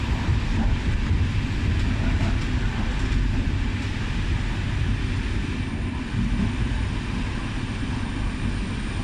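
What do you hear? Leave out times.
Railway coach wheels running along the track, heard from the rear of the last coach.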